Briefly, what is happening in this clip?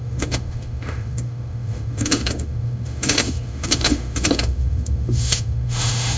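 Antique Singer Model 20 toy sewing machine cranked by hand.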